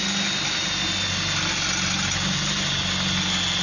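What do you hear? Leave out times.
Makita 18 V cordless drill boring a hole through iron sheet plate, running steadily under load with a thin high whine over its motor hum.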